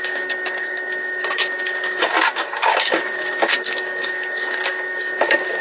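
Scattered light clicks, taps and clinks of tableware and fried food being handled and set out on a table, over a faint steady high-pitched hum.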